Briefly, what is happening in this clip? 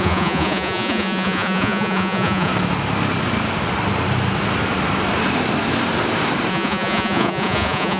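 Boeing 737-400 freighter's CFM56-3 jet engines as the airliner lands and rolls out: a steady rushing jet noise with a faint whine that drifts in pitch.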